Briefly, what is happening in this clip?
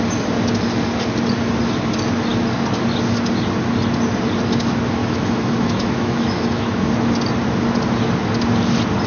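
Aerosol spray can of Krylon gloss paint hissing steadily as it is sprayed in passes along a foam model-plane fuselage.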